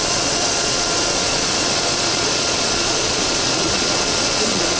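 Aquarium pumps and filter running: a steady hiss with a faint high-pitched hum running through it.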